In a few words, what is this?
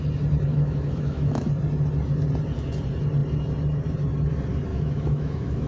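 machine hum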